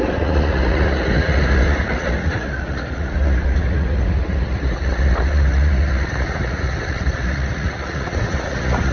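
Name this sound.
ambient noise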